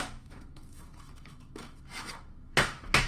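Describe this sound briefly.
Cardboard box and its plastic wrap being cut with a knife and torn open.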